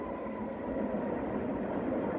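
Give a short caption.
Jet aircraft of a military flypast passing overhead: a loud, steady roar of jet engines.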